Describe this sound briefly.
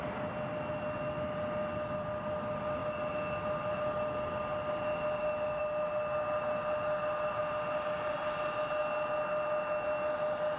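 Jet airliner engines running at taxi power: a steady whine with several pitch lines over a rushing hiss.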